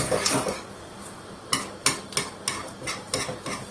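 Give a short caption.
A spoon stirring a thick cocoa sauce in a granite-coated pot, scraping along the bottom and sides with quick, irregular clicks and knocks against the pot.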